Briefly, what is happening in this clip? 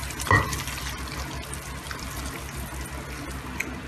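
Cooked vegetable and prawn curry sliding and plopping out of a pan into a ceramic serving dish, with a few sharp clicks of hard contact.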